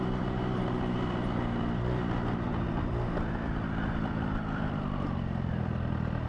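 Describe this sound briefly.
A 50cc Kuba Blueberry scooter engine running through a newly fitted Akrapovic exhaust tube, with a small baffle insert at its inlet, while riding.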